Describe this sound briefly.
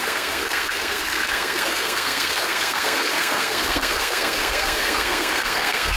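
Garden fountain water jets splashing and trickling steadily.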